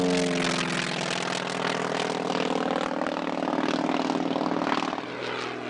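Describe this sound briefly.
Piston-engined propeller aircraft, a North American T-28 Trojan and a Cessna O-1 Bird Dog, flying low passes.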